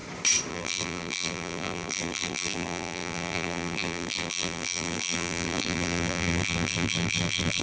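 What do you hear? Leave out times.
Hand hammer tapping a steel part.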